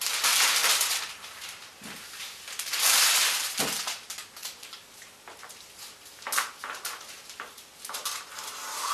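Printed cellophane crinkling and rustling as a sheet is cut from a roll with scissors and handled, in irregular bursts. Near the end comes a longer hiss that rises and falls in pitch.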